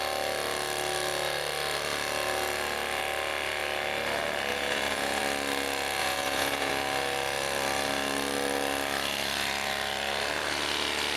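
Motor of an Airnesco barrel cleaning system running steadily as its cleaning rod is worked through the 70mm rocket launcher's tubes. Its pitch shifts about four seconds in and again near the end.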